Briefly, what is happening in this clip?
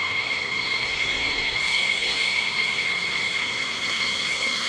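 Jet engines of several F-16 fighter jets running at taxi power: a steady high whine over a rushing roar.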